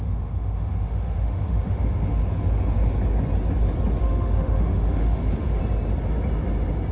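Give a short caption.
Three Norfolk Southern diesel locomotives running light, with no cars, passing by.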